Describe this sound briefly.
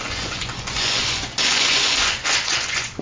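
Plastic parts bag from a Meccano set crinkling as it is handled and opened, with scattered small clicks.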